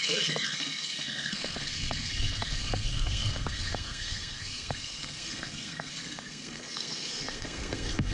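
Spinning reel being cranked to retrieve a freshly cast lure: a steady hiss with scattered small clicks. Low rumbling comes in about two to four seconds in and again near the end.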